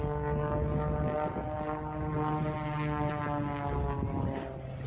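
Aerobatic biplane's piston engine and propeller droning in the sky, the pitch sliding gradually lower as it passes; the higher tones fade about four and a half seconds in, leaving a lower drone.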